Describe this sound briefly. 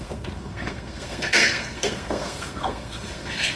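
Scattered clinks and knocks of cutlery, plates and cups being handled at a dinner table while people eat.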